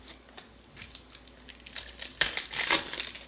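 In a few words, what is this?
card pack wrapper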